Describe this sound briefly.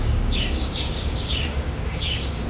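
Small bird chirping.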